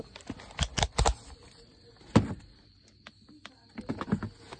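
A few separate knocks and clicks, with a quieter stretch in the middle: handling noise as a person climbs into a van's front footwell with a handheld LED work light and the phone filming.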